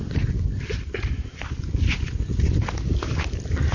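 Footsteps on a dirt path, a few light irregular steps over a low rumble.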